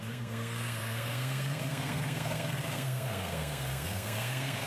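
Off-road buggy engine revving hard as it drives through a deep mud pool, the revs climbing, sagging about three and a half seconds in and picking up again, with the splash and spray of muddy water.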